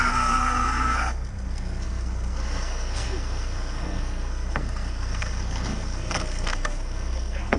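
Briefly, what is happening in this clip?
Steady low drone of a sportfishing boat's engine, with water noise along the hull and a few brief knocks.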